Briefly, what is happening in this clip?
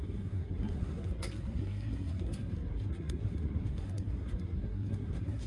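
Steady low rumble of an airliner cabin, with scattered small clicks and rattles.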